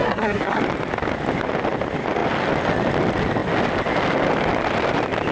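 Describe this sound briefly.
Wind rushing and buffeting over the microphone of a camera on a Yamaha Wildstar V-twin cruiser riding at steady speed, with the motorcycle's engine and road noise underneath.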